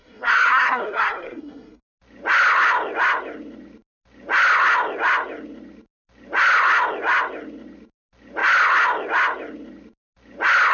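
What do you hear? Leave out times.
A big cat's call, presented as a panther, looped over and over.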